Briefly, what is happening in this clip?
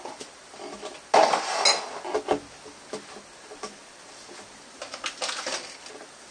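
Kitchen clatter of dishes and utensils being handled and set down on a countertop.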